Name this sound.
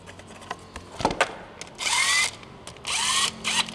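power tool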